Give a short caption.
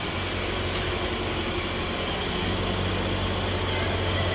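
Isle of Man Railway steam locomotive No 8 Fenella running slowly into the station with its train: a steady low rumble that grows slightly louder as it approaches.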